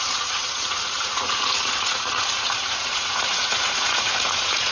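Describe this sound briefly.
Rainbow snapper frying in hot oil in a pan.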